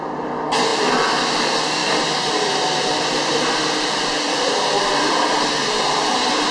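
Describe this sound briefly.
Compressed air hissing from the pneumatic lift of a high-shear homogenizer mixer as the mixing head is lowered into the bowl.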